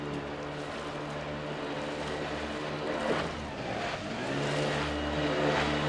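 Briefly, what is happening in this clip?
Small jet boat's engine running at high revs over the water.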